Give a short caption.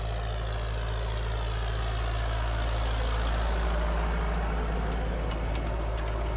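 John Deere 5720 tractor's diesel engine running steadily under load while pulling a power harrow and seed drill.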